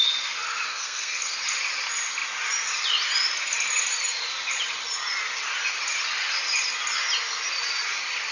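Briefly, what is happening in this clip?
Birds chirping and calling: many short chirps and quick gliding whistles that come and go over a faint steady hiss.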